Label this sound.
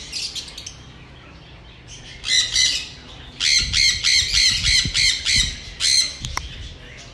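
animal calls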